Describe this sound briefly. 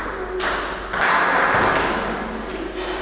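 Celluloid-type table tennis ball clicking against the table and bat, several sharp knocks at uneven intervals, each ringing on in the echo of a large hall.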